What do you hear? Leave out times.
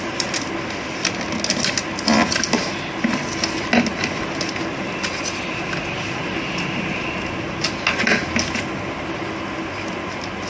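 Hands folding and creasing a small sheet of origami paper on a tabletop: scattered light paper rustles and taps.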